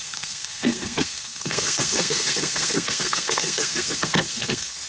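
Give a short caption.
Meat pieces, garlic and onion sizzling in a hot aluminium wok, stir-fried with a metal spatula that clinks and scrapes against the pan. The hiss swells louder in stretches, with scattered sharp clicks.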